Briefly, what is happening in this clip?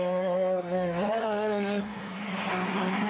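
Small rally cars at high revs driving hard through a bend, the engine note rising and falling with throttle and gear changes, with some tyre squeal.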